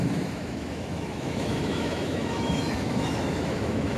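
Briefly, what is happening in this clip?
Autorack freight cars rolling past at speed: a loud, steady rumble of steel wheels on rail, with a faint high wheel squeal now and then.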